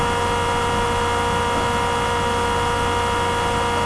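Low, steady electrical hum made of several faint steady tones, over quiet room tone.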